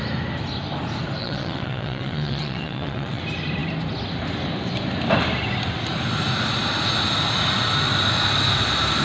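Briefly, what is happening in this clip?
Background traffic noise.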